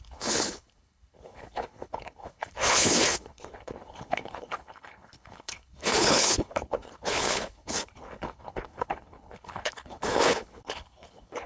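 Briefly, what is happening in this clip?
Ramen noodles from budae-jjigae (spicy sausage stew) slurped up in about a dozen loud, quick bursts, with wet chewing clicks between them, close to the microphone.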